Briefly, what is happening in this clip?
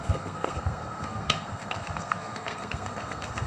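Small plastic jar with a red screw lid being capped and handled, giving scattered light clicks and taps.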